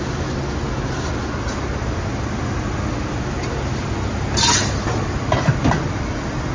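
A steady background hum of a busy market stall, broken near the middle by a few sharp metallic clinks of utensils against dishes or pans: one about four and a half seconds in, then a quick cluster a second later.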